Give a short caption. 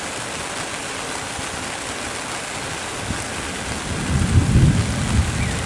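Steady hiss of rain falling on foliage.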